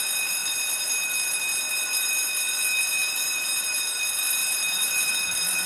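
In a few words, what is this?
crossing bell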